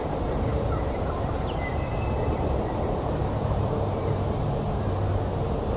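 Steady low outdoor background rumble with a faint hum, and a few faint, short, high bird calls about one and a half seconds in.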